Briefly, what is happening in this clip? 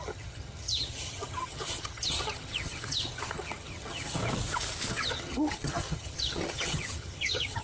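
Hens clucking around a coop.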